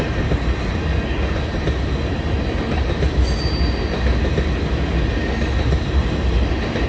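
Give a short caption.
Tank cars of an oil train rolling past, a steady rumble of steel wheels on rail.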